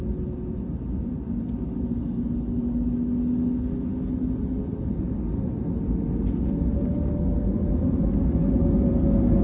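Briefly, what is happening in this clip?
Airbus A320neo's Pratt & Whitney PW1100G geared turbofans spooling up for take-off, heard from inside the cabin.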